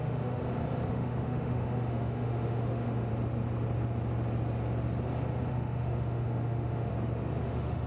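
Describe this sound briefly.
Tecnam Sierra's Rotax 912 flat-four engine and propeller droning steadily, heard from inside the cockpit on final approach.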